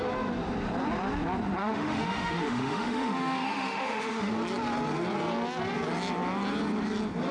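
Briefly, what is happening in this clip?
Several carcross buggies' high-revving motorcycle engines racing as a pack, many overlapping engine notes rising and falling as they accelerate and shift through gears.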